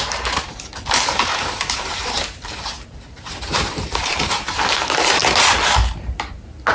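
Brown kraft wrapping paper crinkling in irregular rustling bursts as it is unwrapped by hand from a small plant pot. It is loudest about four and a half to five and a half seconds in, with a short sharp crackle near the end.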